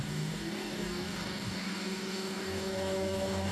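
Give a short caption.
CNC router spindle with a V-bit running at a steady 12,000 rpm, humming on one steady tone.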